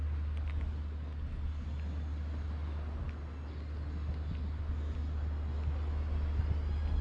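Outdoor street ambience with a steady low rumble and a few faint clicks.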